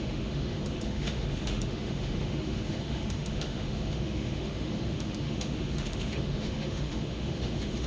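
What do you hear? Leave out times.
Scattered, irregular clicks of a computer mouse and keyboard over a steady low hum.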